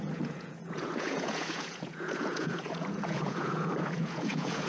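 Water splashing in repeated surges as a hooked snook thrashes at the surface near a kayak.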